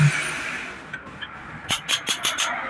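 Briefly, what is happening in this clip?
Handheld angle grinder with a sanding disc grinding a small brass part.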